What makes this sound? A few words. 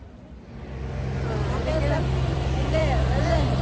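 vehicle engine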